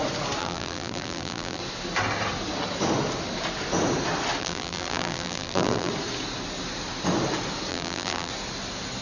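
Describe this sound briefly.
Packaging machine: irregular knocks and clacks over a steady hiss.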